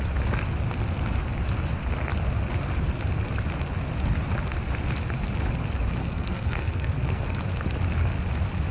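Steady rain falling on the lake and the shore, with scattered small drop ticks over a constant low rumble.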